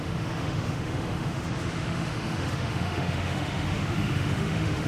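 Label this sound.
road traffic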